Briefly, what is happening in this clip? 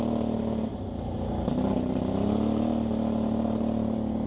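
ATV engine running on throttle through its belt transmission.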